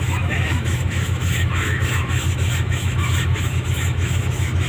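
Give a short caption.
An engine idling steadily: a low hum with a fast, even pulse that runs unchanged throughout.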